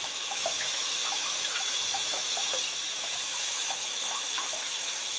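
Bathroom sink faucet running, its water led through a long tube into a plastic gallon jug that is filling: a steady rushing hiss with small gurgling blips from the water entering the jug.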